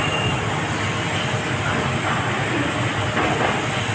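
Steady outdoor background hiss, with a couple of short clicks about three and a half seconds in.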